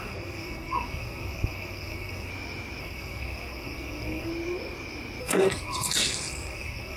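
A bow shot at a bush pig: one sharp, loud crack of the release and arrow strike about five and a half seconds in, followed at once by a short spell of crackling as the hit animal crashes off through the brush. Steady night insect chirring runs underneath.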